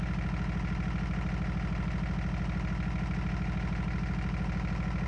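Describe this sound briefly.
Hino truck's diesel engine idling steadily, its air compressor running while the brake air pressure fails to build, which the owner puts down to an air line frozen with ice.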